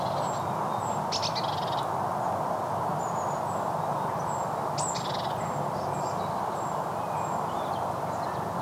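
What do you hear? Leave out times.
Birds chirping and calling in short scattered notes and quick runs of high calls, over a steady rushing background noise.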